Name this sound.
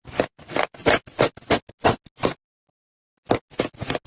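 kinetic sand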